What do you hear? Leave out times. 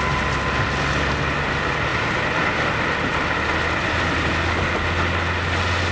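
A steady hiss of outdoor ambience.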